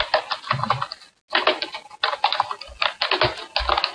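Typing on a computer keyboard: quick runs of key clicks, broken by a couple of short pauses.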